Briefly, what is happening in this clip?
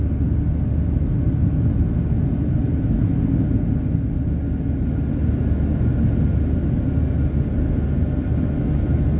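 Cabin noise of a Boeing 737-800 climbing out after takeoff: the steady drone of its CFM56 turbofan engines, heard from a seat beside the engine. There is a strong deep rumble under a few faint, steady whining tones.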